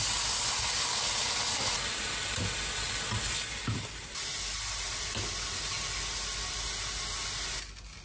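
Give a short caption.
Minced turkey and grated vegetable patties frying in oil in a ceramic-coated frying pan, a steady sizzle.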